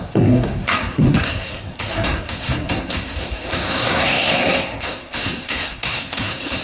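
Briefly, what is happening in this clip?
Knocks and taps of hand work on a roof-window frame.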